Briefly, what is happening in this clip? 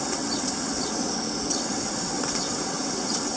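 TIG welding arc on mild steel: a steady high hiss with faint crackles.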